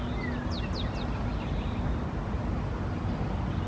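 Outdoor background of a steady low rumble with small birds calling: several quick, downward-sliding chirps in the first second and a half.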